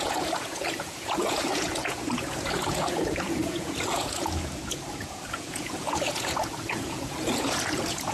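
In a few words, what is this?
kayak paddle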